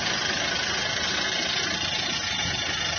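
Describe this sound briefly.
ProDrill PD-90 excavator-mounted rock drill drilling into rock: a loud, steady machine noise from the drill and the excavator's engine, with no let-up.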